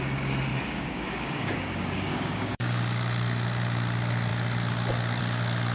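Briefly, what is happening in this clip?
Diesel tractor engine running steadily under load while hauling heavily loaded sugarcane trolleys, a low, even engine note.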